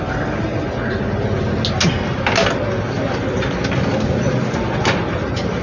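Scattered light clicks and knocks from hands handling cables and parts inside an open desktop PC case, the sharpest about two and a half seconds in, over a steady low background hum.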